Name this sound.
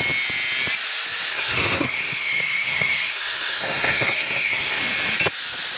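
grinder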